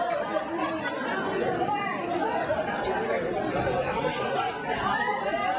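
Several voices talking at once, overlapping into a jumble of chatter with no clear single speaker.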